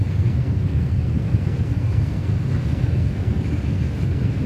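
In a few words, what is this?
freight train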